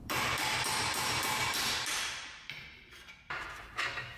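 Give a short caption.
Metal hand-tool work on a car's front suspension.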